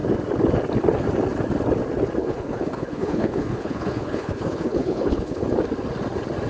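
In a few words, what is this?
motorcycle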